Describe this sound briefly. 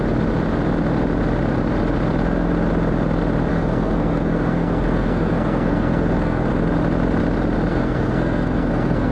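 Paramotor engine and propeller running steadily in flight.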